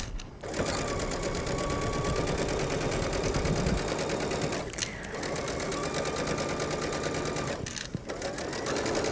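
Brother computerized sewing machine stitching a line of understitching along a jacket facing, running steadily with a light motor whine over quick needle strokes. It pauses briefly twice, about five and eight seconds in, and picks up again each time.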